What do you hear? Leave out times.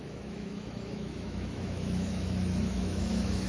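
A vehicle engine running with a steady low hum.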